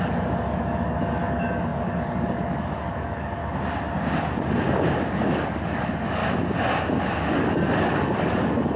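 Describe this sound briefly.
Freight train passing close by.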